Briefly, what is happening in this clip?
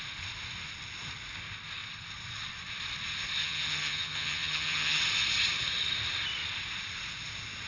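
Wind rushing over the microphone of a skydiver's camera during a descent under an open parachute, swelling and easing as the canopy turns.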